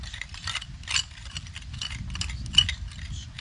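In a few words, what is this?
trowel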